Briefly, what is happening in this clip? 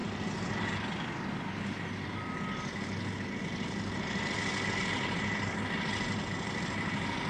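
Heavy earthmoving machines at work: the diesel engines of a crawler dozer and Cat 637 twin-engine scrapers running steadily under load.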